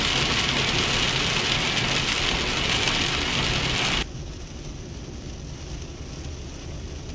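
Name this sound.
rain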